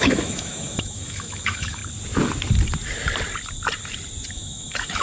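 A sharp knock about a third of a second in, then scattered light knocks and rustling from hands on the gunwale of a bass boat.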